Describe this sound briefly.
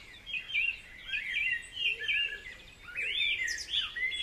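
Spring birdsong: several small birds singing at once, with quick chirps, warbling phrases and rapid trills repeating throughout.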